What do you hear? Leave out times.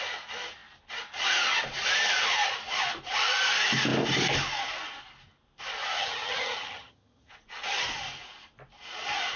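Geared DC motor in a 3D-printed robot arm's shoulder joint whining and grinding in repeated bursts, its pitch wavering, as its position control loop fights back against the arm being forced by hand.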